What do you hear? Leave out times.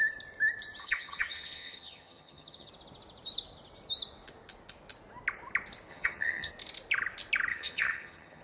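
Nightingale singing.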